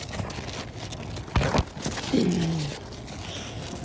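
Cucumber leaves and vines rustling and crinkling as hands push through them, with two sharp snaps about one and a half seconds in.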